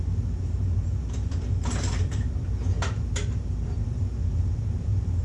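A few light knocks and clatters of hand tools being handled, about one to one and a half seconds in and again around two and a half seconds in, over a steady low hum.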